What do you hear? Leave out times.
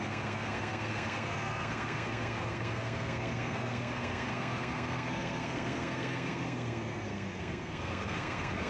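Hino AK3HR Ranger bus's diesel engine running under way, heard from inside the cabin with road noise.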